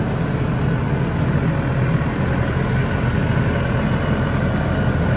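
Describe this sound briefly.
Case IH Farmall 95C tractor's diesel engine running steadily as it works a front loader.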